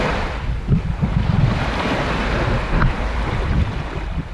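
Small waves lapping at the water's edge, with wind buffeting the microphone. Two brief knocks, about a second in and about three seconds in.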